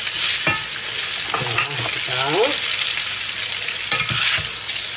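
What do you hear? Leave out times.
Spaghetti being tossed with a wooden spoon in a pan of mushrooms frying in oil and butter: a steady sizzle, with the spoon knocking against the enamelled pan a few times.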